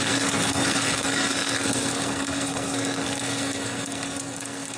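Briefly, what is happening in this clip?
Stick-welding (SMAW) arc burning a 7018 electrode on a cover pass of an open-root steel pipe joint.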